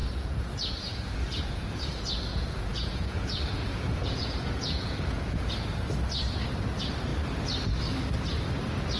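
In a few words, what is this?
bird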